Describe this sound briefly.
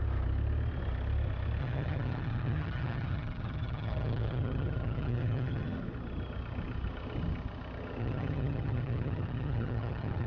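Homemade 4x4 tractor's engine running steadily while its front loader digs into a pile of soil, with a few sharp clanks and a faint whine that rises and falls several times.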